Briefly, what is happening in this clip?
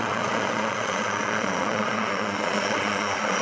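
Lockheed C-130J-30 Hercules taxiing on the ground, its four Rolls-Royce AE 2100 turboprop engines and six-bladed propellers running in a loud, steady drone and whine.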